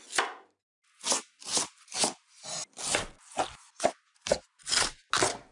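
Kitchen knife slicing through vegetables (carrot, cherry tomato, bamboo shoot) onto a wooden cutting board: a dozen or so separate cuts, each a crisp knock of the blade on the board, about two a second.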